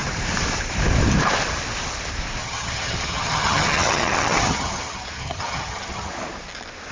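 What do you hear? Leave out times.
Skis scraping over snow on a descent, with several swelling hisses as the skis turn and wind buffeting the microphone.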